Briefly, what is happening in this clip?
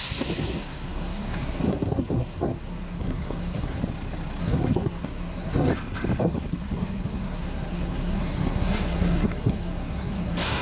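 Automated side-loader garbage truck working a recycling cart: the diesel engine runs steadily under the hydraulic arm as it lifts, dumps and sets down the cart, with repeated clunks and knocks of the cart and arm.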